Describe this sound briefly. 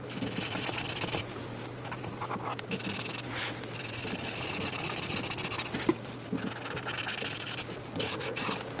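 Felt-tip magic colour pen rubbing back and forth on a paper colouring page.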